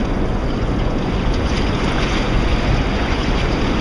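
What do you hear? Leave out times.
Steady wind noise on the microphone over small waves washing against shore rocks.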